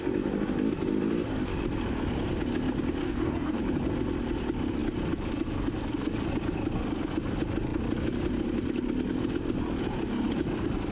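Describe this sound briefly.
Trail motorcycle engine running steadily as the bike is ridden along a trail, its pitch wavering a little with the throttle.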